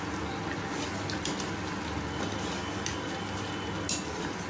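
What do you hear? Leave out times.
Steel ladle stirring a simmering curry in a steel kadai, over a steady sizzle, with a few sharp clinks of the ladle against the pan.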